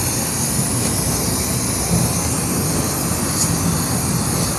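Aerosol chain lube spraying onto a motorcycle's drive chain in a continuous steady hiss.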